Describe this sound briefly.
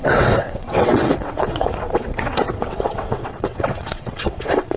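Close-miked eating of spicy vermicelli noodles.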